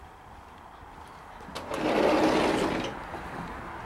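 A door, most likely a sliding patio door, rolling open with a rattly rumble lasting about a second, near the middle.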